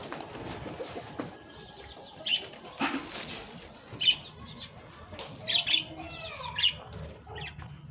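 Backyard chickens, a hen and her chicks, calling in short, sharp peeps and clucks scattered through the second half, a few of them falling in pitch.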